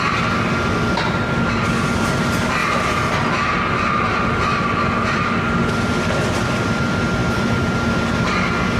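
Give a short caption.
Automatic wire mesh fence panel welding and bending machine running.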